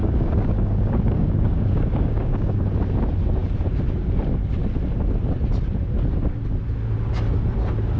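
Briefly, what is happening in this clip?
A 4x4's engine running low and steady with its tyres rolling over a sandy dirt trail, heard from a camera mounted outside the vehicle so wind buffets the microphone.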